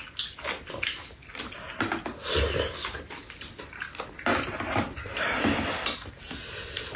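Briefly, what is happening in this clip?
Two people slurping noodle soup and chewing, with small clicks of chopsticks on the bowls.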